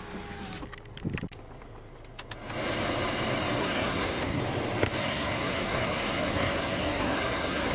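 Car climate-control blower fan switched on about two and a half seconds in, then blowing a steady, loud rush of air through the dash vents. Before it starts there are a few clicks from the controls.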